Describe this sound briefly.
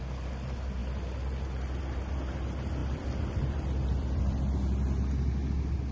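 Toyota Land Cruiser 60 series ploughing through a river: water rushing and splashing around the wheels and body over a deep steady rumble.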